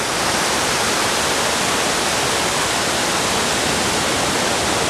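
Steady rushing noise of ocean surf breaking on a sandy beach.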